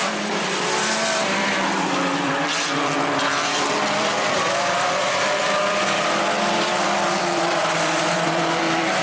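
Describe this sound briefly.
A pack of compact-class race cars running laps on a dirt oval, several engines at once rising and falling in pitch as the cars accelerate off the turns and pass by.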